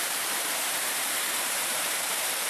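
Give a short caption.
Steady rush of river water pouring over a low rock ledge of a small waterfall and through the rapids below it.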